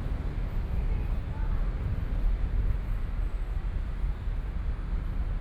Xinxing Market, Zhongshan District - Abandoned market
walking in the Abandoned market, Next to the school, Tennis Sound, Binaural recordings, Zoom H4n+ Soundman OKM II